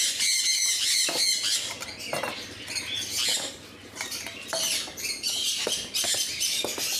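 Caged parrots squawking and chattering continuously. A few sharp clinks come from stainless steel feeding bowls being set down on a wooden bench.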